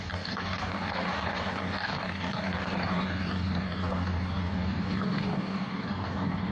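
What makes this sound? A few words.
truck engine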